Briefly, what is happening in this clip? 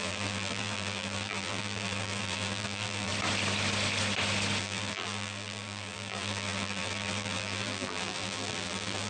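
Chicken drumsticks sizzling in sauce in a non-stick frying pan, with a metal spoon clinking and scraping against the pan as they are turned.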